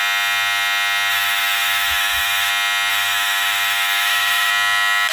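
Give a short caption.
Cordless metal-body electric hair clipper running, a steady motor whine.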